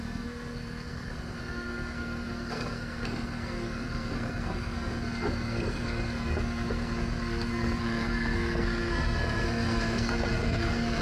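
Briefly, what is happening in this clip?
Caterpillar 259D compact track loader's diesel engine running steadily as the machine drives on its new steel tracks, growing louder as it comes closer, with many short clanks and clicks from the tracks.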